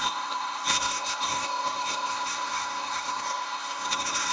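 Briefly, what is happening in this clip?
Small wood lathe running with a steady motor hum while a hand-held turning tool scrapes and cuts a spinning ash finial, the cutting hiss swelling and easing as the tool works.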